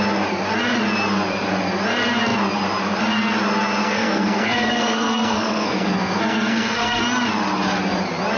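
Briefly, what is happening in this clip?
Numatic Henry HVR200 vacuum cleaner's 620 W single-speed motor running, drawing air through an Airobrush air-driven turbo brush as it is pushed back and forth over a rug.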